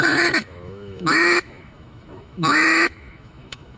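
Hand-held duck call blown by a hunter: a short quick run of quacks, then two long, loud quacks about a second and a half apart.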